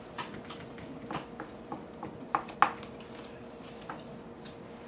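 Playing cards being handled at a table: a run of small clicks and taps, with two sharper ones about two and a half to three seconds in and a brief soft hiss of card sliding about four seconds in.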